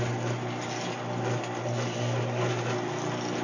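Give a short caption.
Raynor Pilot 2265 RGD 1/2 HP garage door opener running as it raises the door: a steady motor hum with scattered clicks and rattles from the drive. It makes a ton of noise, a lot louder than it should be, from a fault the owner cannot pin down.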